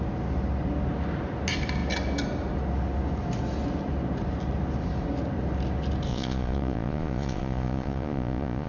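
Light clicks and rustles of a metal button shell and a paper disc being set into the mould of a button maker press, with a cluster of clicks about one and a half seconds in, over a steady low hum.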